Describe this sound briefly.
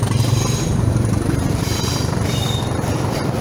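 Preserved 'Hastings Thumper' diesel-electric multiple unit 1001 passing under power, with the deep thumping beat of its English Electric four-cylinder diesel engines working hard.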